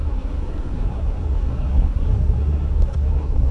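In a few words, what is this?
car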